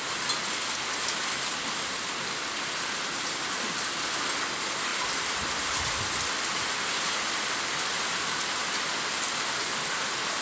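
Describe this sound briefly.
Steady rain falling, with scattered small drop ticks.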